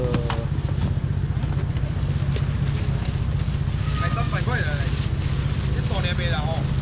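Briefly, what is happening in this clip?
Street-market background: a steady low engine rumble under scattered talking voices from the crowd.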